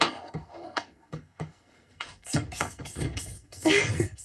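Small wooden toy pieces clicking and knocking as a toddler handles a toy vanity set and toy tractor: a scatter of light taps, growing busier in the second half.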